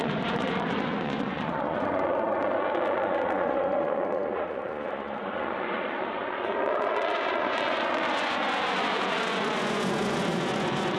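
F-16C Fighting Falcon's Pratt & Whitney F100 turbofan: loud, steady jet noise during a display pass. A whooshing sweep rises and falls in pitch as the jet moves past, about midway and again later.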